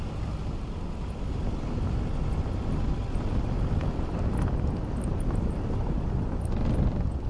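Car driving along a gravel dirt road: a steady low rumble of the engine and tyres on the loose surface, with wind buffeting the microphone. The rumble gets a little louder about one and a half seconds in, and a few faint ticks come through later.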